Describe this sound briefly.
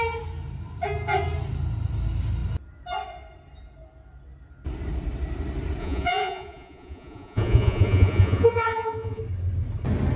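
Horns of 2800 class diesel locomotives sounding a string of short toots, across several clips cut together. Beneath the toots, the locomotives' engines rumble deeply as they pass.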